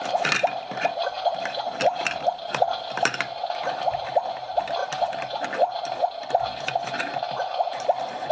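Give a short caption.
Toy kitchen stove playing a bubbling, boiling-pot sound: a steady stream of small bubble pops. Now and then a plastic spoon and toy vegetables click against the plastic pot.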